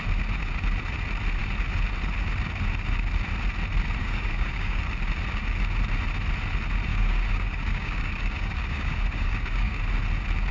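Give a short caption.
Wind rushing over a camera mounted on the outside of a moving vehicle, mixed with tyre and road noise and a steady low rumble.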